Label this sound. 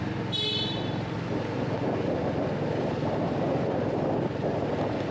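vehicle horn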